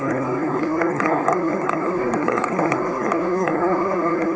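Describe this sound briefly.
Cabin noise of an Airbus A320 taxiing on the ground with its engines at idle: a steady drone with one strong low tone running through it, and scattered light clicks.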